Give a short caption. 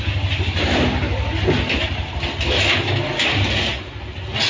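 A thin metal body sheet and an aluminium frame being handled and fitted: scraping and sharp metallic rattles, four of them loud.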